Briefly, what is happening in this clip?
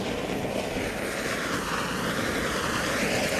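Category 1 firework fountains hissing as they spray sparks.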